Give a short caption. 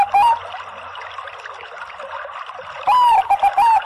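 Zebra dove (Bangkok perkutut) cooing.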